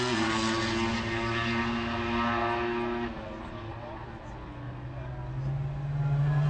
Towcester, UK - british motorcycle grand prix 2022 ... moto grand prix ...
british motorcycle grand prix 2022 ... moto grand prix first practice ... dpa 4060s on t bar on tripod to zoom f6 ...
England, United Kingdom